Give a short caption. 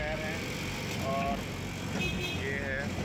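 Steady running noise of a small diesel-powered miniature passenger train, heard from a seat aboard, with short bits of voices over it.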